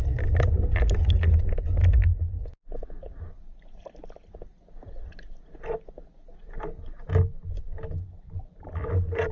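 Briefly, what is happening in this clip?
Muffled underwater sound picked up through a waterproof camera housing as a spearfisher swims.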